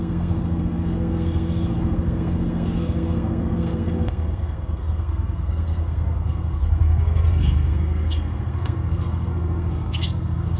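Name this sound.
engine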